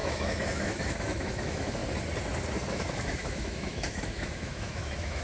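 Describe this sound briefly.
Freight cars of a Union Pacific manifest train (tank cars, a coil car, covered hoppers) rolling past close by: a steady rumble of steel wheels on the rails with occasional clacks.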